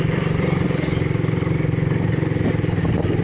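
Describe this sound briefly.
Motorcycle engine running at a steady, even pitch while the bike is ridden along a rough road, heard from the rider's seat.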